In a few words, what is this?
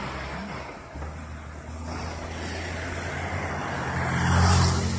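vehicle engine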